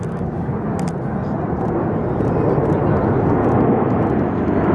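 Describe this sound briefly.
Red Arrows formation of BAE Hawk jets flying over in a continuous jet roar.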